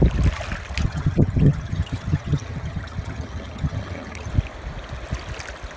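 River water flowing with a faint, even rushing, overlaid by gusts of wind buffeting the microphone in quick low rumbles that ease off about two and a half seconds in.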